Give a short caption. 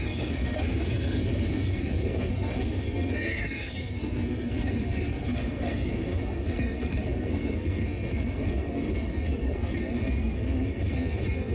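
Indian Railways LHB passenger coaches running past at speed: a steady rumble of wheels on rails.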